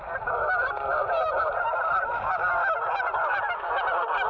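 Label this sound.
shotgun, geese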